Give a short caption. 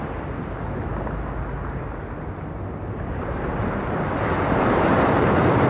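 Small sea waves breaking and washing up a pebble beach: four slow swells of surf.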